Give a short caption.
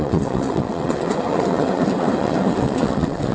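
Steam-hauled heritage train running along the line, heard from a coach window: steady wheel and track noise from the carriages.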